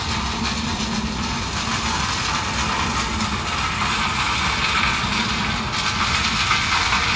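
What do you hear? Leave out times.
Fishing-port ice plant running.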